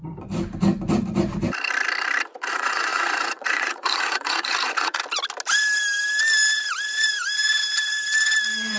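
Hand rasp scraping in strokes on a wooden axe handle, taking down the handle so the axe head seats. Then an electric random orbital sander starts with a steady high whine, dips in pitch twice as it is pressed on the wood, and winds down near the end.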